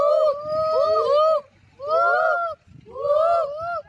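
Several children imitating monkeys, calling out together in overlapping, arching cries, in four loud bursts with short gaps between.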